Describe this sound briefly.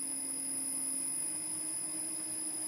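Metal lathe running slowly, at about 20 RPM, its motor controlled by a variable-frequency drive. A steady hum and a high steady whine.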